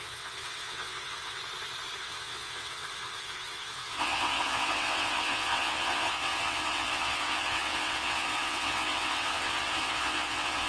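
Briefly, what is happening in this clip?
Mutton pieces sizzling as they fry in hot oil in a nonstick pan.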